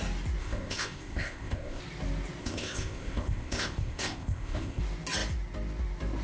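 Metal spatula scraping and turning pieces of pork and tomato around a metal wok, in strokes about once a second, over a steady sizzle of frying.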